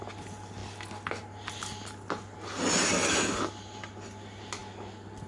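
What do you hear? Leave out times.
A metal fork mashing and stirring butter and harissa in a small bowl.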